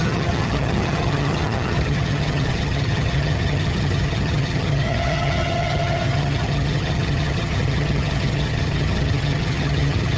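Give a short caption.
Truck's diesel engine idling close by, a loud steady low hum.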